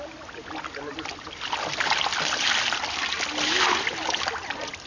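Muddy water being bailed by hand with a bowl: repeated sloshing and splashing as water is scooped up and flung out, starting about two seconds in after a quieter opening.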